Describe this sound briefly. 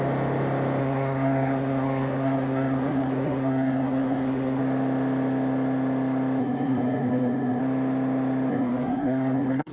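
A Van's RV-7A's piston engine and propeller droning steadily, heard from inside the cockpit in flight.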